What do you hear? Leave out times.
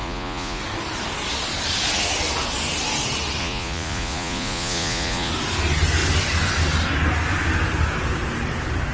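Road traffic on wet asphalt: car engines and tyres hissing through water, swelling and fading as vehicles drive past.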